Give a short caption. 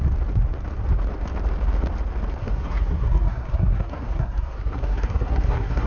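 Heavy rain pelting a car's windshield and roof, a dense steady hiss with irregular low thumps. Thunder rumbles underneath.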